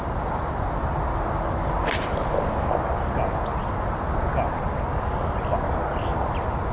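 A golf club strikes a golf ball once, a single sharp crack about two seconds in, over a steady low outdoor rumble.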